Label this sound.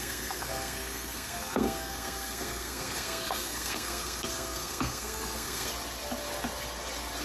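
frying pan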